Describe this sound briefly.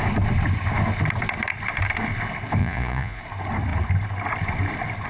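Water rushing and splashing along the hull of a 29er skiff under sail, mixed with wind noise on the microphone, with scattered knocks as the crew move about the deck.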